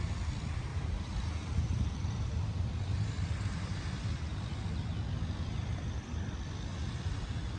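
Steady low outdoor background rumble, even throughout, with no distinct knock or strike in it.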